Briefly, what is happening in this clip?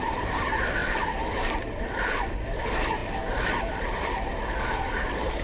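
Spinning reel being cranked to retrieve a lure.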